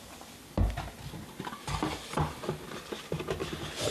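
Hands handling a plastic graded-card slab and a cardboard card box on a table: a few short knocks and scuffs, the loudest about a second in, and a brief rustle near the end.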